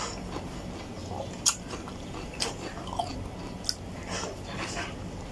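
A person chewing and biting food, with several crisp crunches scattered through it, the sharpest about one and a half seconds in.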